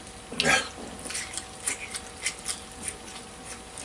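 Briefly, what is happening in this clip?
People chewing and biting into pizza: scattered small clicks and soft mouth sounds at a low level, over a faint steady hum.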